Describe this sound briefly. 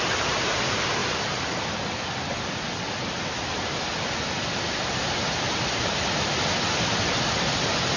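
Steady rush of a shallow stream running over stones.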